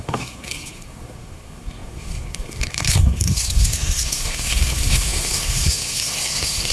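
About two and a half seconds in, a sharp swish as a spinning rod is cast. It is followed by a steady trickling, pouring hiss of water.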